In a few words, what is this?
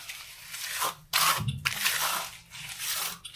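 mud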